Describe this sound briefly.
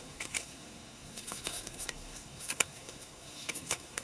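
Sandpaper rubbed on the cut edge of a piece of chipboard.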